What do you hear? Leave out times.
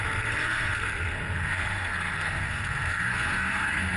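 Snowmobile engine revving up and down as the sled rides through powder.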